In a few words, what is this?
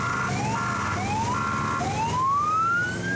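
siren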